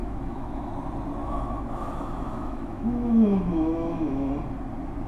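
A steady low background hum, with a faint distant voice about three seconds in.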